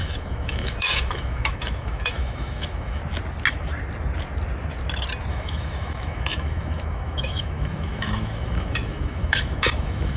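Cutlery clinking against a dish: one sharp clink about half a second in, then scattered lighter clinks.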